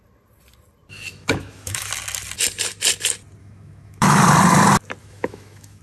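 Kitchen prep sounds: sharp clicks and scrapes as food pieces are handled and dropped into glass bowls, then a food processor runs once for under a second, blitzing cooked plantains to a mash.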